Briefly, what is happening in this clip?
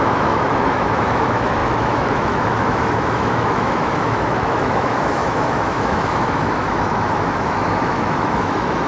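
City street traffic: a continuous, steady wash of road noise from passing cars and engines.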